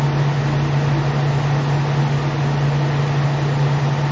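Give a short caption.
A steady low mechanical hum over an even hiss, unchanging throughout.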